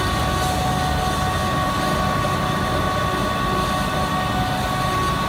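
Industrial machinery running: a steady low hum with a constant high-pitched whine on top and no distinct knocks.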